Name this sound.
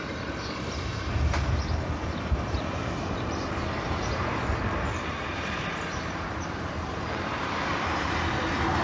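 outdoor ambience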